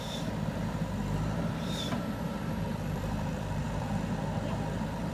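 JCB 3DX backhoe loader's diesel engine running steadily, with two short high hisses about half a second and one and a half seconds in.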